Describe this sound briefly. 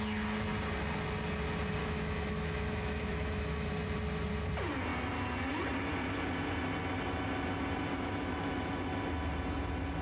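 Electric guitar run through a large pedalboard of effects, playing a loud, dense dark-ambient drone of layered sustained tones over a deep low rumble.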